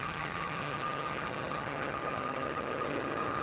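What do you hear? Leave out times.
Fiat 480 tractor's three-cylinder diesel engine running steadily, driving a wheat thresher through its PTO, with a steady high whine that wavers slightly in pitch.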